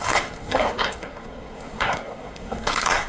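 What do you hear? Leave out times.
A deck of tarot cards being shuffled by hand: a string of irregular sharp clicks and slaps as the cards are worked, about eight in all.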